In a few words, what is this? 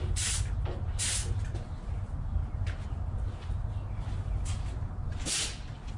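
spray paint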